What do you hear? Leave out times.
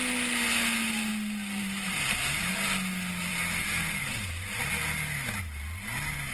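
BMW S 1000 RR inline-four engine heard onboard at very high speed over loud wind roar.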